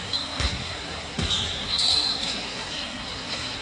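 A ball bouncing on the gym floor three times in the first two seconds, with sneakers squeaking briefly on the court.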